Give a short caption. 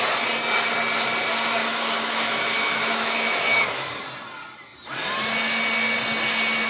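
Air blower blowing off dirt around the transmission refill plug so nothing falls into the transmission when the plug comes out.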